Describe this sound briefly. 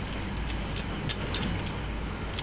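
Light, irregular clicks and ticks from hands working a crochet hook through wool yarn, over a faint steady high hiss.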